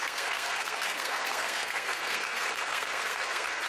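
Audience applauding, many hands clapping at once in a steady wash of claps.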